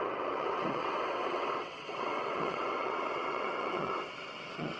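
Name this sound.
model steam locomotive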